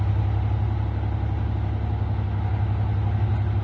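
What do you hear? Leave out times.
British Rail Class 55 Deltic locomotive's Napier Deltic two-stroke opposed-piston diesel engines idling steadily just after start-up. The engine sound dips briefly.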